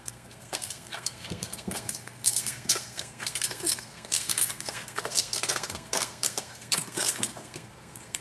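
A puppy's claws scratching and clicking against a door sill in an irregular run of short, sharp scrapes.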